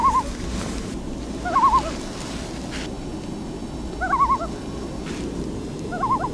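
A bird calling four times, a short warbling call repeated about every two seconds over a faint steady background.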